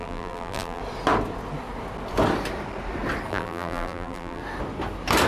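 Bare steel door of a 1956 VW Beetle being swung and pushed into place on hidden hinges: a string of separate metallic knocks and clunks, the loudest about five seconds in, over a steady low rumble.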